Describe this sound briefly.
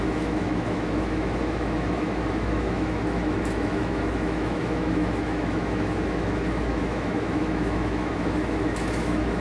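Steady mechanical hum from a running household appliance such as a fan or air conditioner, with a low rumble under it and a few faint clicks.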